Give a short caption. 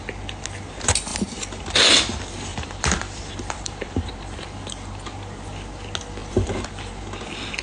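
Packaging being torn and crinkled.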